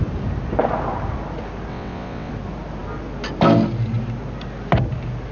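Olympic recurve bow shot: the string is released with a loud sharp snap and a brief low ringing more than halfway through. About a second later comes a second sharp crack, with a softer knock near the start.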